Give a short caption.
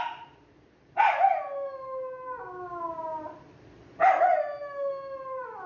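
Pomeranian dog howling, head raised.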